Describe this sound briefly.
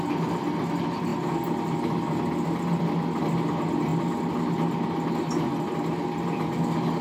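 Pillar drill press running, its bit drilling holes through a steel disc: a steady motor hum with a constant high tone over the noise of the cut.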